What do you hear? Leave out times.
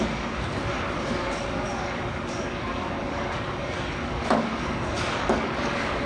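Steady background hum and hiss.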